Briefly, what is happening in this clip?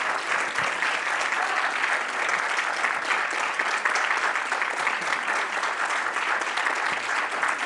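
Theatre audience applauding, a steady, dense clapping that carries on without a break.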